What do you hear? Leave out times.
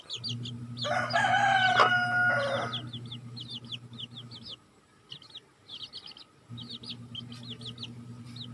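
Chicks peeping rapidly and constantly.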